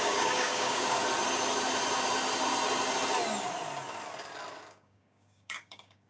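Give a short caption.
Electric mixer grinder running at full speed, its steel jar grinding fried onions into a paste.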